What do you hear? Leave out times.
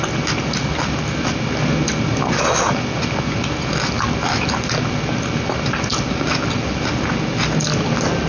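Close-miked eating sounds: biting and chewing of a raw tomato slice and curried chicken and rice eaten by hand.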